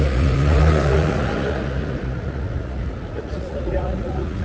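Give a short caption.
Busy city street: cars driving past close by with people talking nearby.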